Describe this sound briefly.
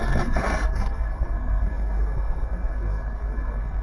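Juvenile peregrine falcon scrabbling on the nest tray's rim as it takes off.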